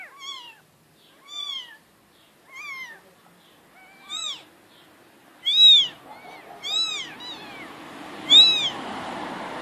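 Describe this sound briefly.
Young kittens meowing over and over in short, high, arching cries, several calling at once at different pitches.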